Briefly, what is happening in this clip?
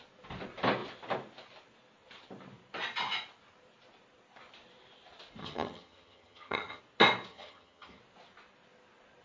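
Kitchen clatter: a wooden spoon knocking against a metal saucepan and dishes being handled. There are a handful of separate knocks and clinks.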